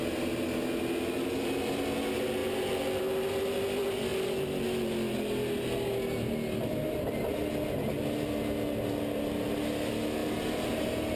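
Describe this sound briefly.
Super Late Model stock car's V8 racing engine at full race pace, heard from inside the cockpit.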